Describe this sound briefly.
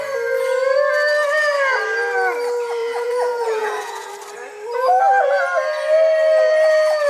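Mexican gray wolves howling together.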